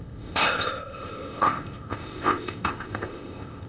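Metal hand tools and parts clinking against metal while a clamp is worked on an engine's exhaust up pipe: one loud, ringing clank about half a second in, then a few lighter clicks and taps.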